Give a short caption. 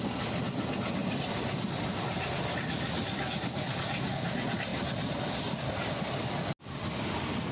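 Moving passenger train heard from inside the carriage at an open window: a steady loud rumble with wheel clatter over the rails.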